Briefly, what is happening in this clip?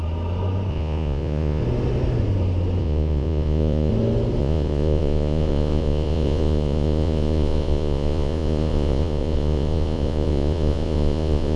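2017 VW GTI's turbocharged 2.0-litre four-cylinder with aftermarket CTS Turbo exhaust and intake accelerating hard.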